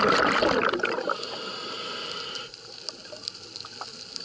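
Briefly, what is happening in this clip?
Scuba diver breathing through a regulator underwater.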